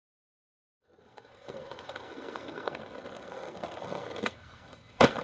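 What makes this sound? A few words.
skateboard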